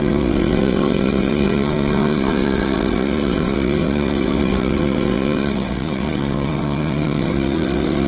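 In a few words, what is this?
motorcycle engine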